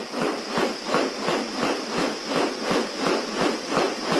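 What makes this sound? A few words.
bird-of-paradise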